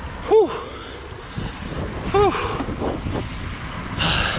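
Steady outdoor rumble of wind and traffic, with two short rising-and-falling vocal calls about half a second in and about two and a half seconds in, and a brief hiss near the end.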